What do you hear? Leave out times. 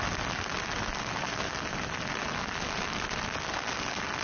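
Steady rain falling on surfaces: a dense, even hiss made of countless small drop impacts.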